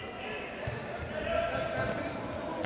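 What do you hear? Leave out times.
Futsal being played in a sports hall: repeated dull thuds of the ball and players' feet on the hard hall floor, with players' and spectators' shouts echoing in the large room.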